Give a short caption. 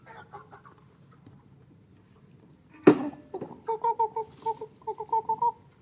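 A chicken clucking.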